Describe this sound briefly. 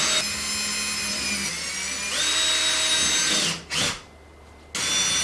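Cordless drill running against the wall in several spells: a short burst.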